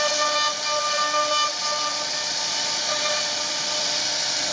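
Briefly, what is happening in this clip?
CNC router spindle running with a steady high whine while its carving bit cuts relief grooves into a wooden bed panel, over a hiss of cutting.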